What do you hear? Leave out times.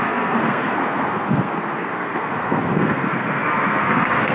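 Road traffic on a multi-lane street: cars passing one after another, each swelling and fading away, with wind on the microphone.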